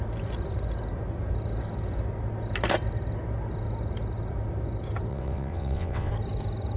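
Insects chirping in short, high, pulsed trills repeated about once a second, over a low steady rumble. A single sharp click or knock comes about two and a half seconds in.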